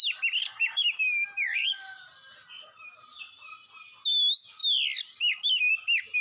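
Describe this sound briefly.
Oriental magpie-robin (kacer) singing.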